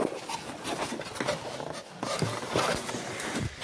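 Cardboard box being handled and folded by hand as it is turned inside out, with scattered irregular taps, knocks and rustles.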